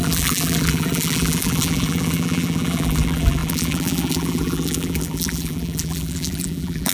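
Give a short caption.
A small engine running steadily at an even idle, slowly growing fainter.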